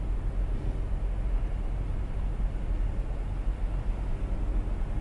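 Steady engine and road noise of a vehicle being driven at highway speed, about 90 km/h.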